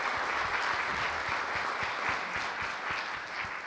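Audience applauding in a large hall, the clapping dying away near the end.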